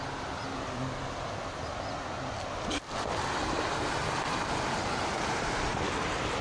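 Steady outdoor background noise on a moving action camera's microphone. About two and a half seconds in it drops out briefly and there is a sharp click. After that come light, scattered ticks of footsteps on a dirt trail.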